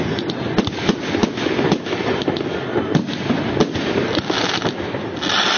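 Fireworks display: aerial shells bursting in a rapid, irregular string of bangs, several a second, with a stretch of hissing near the end.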